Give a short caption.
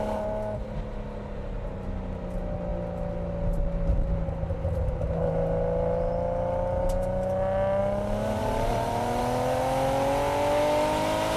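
Single-turbo Mk4 Toyota Supra's inline-six with a Blitz Nur Spec exhaust, heard from inside the car, pulling hard through the revs.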